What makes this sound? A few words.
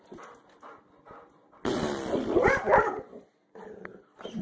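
dog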